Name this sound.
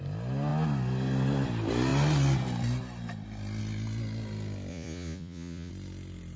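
quad engine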